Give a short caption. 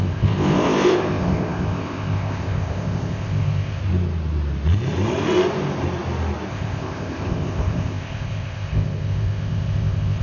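Audi RSQ8's twin-turbo V8 exhaust with particulate-filter-deleted downpipes, idling and revved in six sharp blips, each climbing quickly and falling back to idle.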